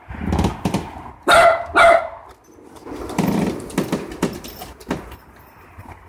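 A dog barks twice in quick succession about a second in. This is followed by a couple of seconds of rustling and sharp clicks as the dogs move about on the wooden deck.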